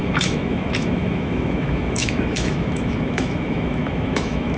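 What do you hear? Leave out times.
Close-up eating sounds of a person picking braised pork ribs apart by hand and chewing: scattered wet clicks and smacks.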